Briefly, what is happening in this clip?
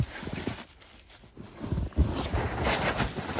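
Someone working in snow with branches: irregular crunching steps, rustling and knocking of wood.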